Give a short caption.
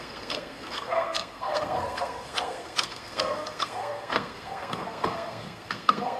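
Hand ratchet clicking and metal tools clinking in irregular bursts while bolts are run in on an engine mount bracket.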